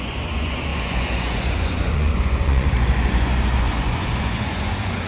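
Road traffic going by: a steady low rumble with tyre hiss that swells a little around the middle.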